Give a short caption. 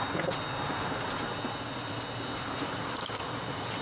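Small metal parts clinking: camshaft caps and their bolts being handled, wiped with a rag and set back onto a freshly fitted camshaft in a cylinder head. The clinks come irregularly.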